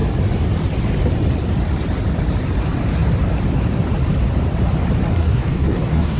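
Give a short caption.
Steady roar of the Rhine Falls, a massive waterfall, with white water crashing into the plunge pool close by. Loud and unbroken, heaviest in the low rumble.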